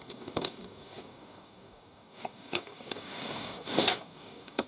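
A near-quiet room with a few faint, sharp clicks and a soft hiss a little past the middle.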